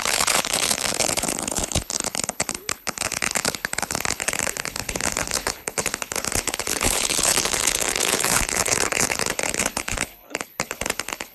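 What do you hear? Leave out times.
A long string of firecrackers going off on the ground.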